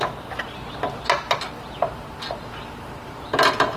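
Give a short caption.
Wrench snugging down nuts on a bolt.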